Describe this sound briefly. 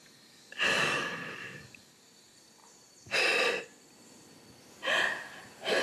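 A person's heavy breaths, four of them: a long one that trails off, a short sharp one.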